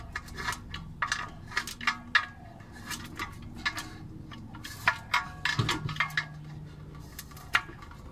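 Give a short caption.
Irregular metallic clicks and clinks as the nuts on a Weber kettle barbecue's handle bolts are tightened with the small tool supplied with the kit, metal knocking against metal.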